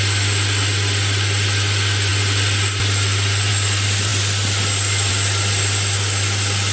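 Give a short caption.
Laboratory sieve shaker running with a clamped nest of stainless-steel soil sieves holding a soil sample, shaking it to grade the particles by size. The sound is a steady low hum with an even hiss over it.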